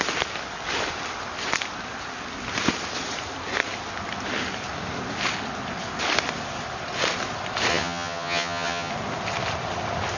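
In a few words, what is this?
footsteps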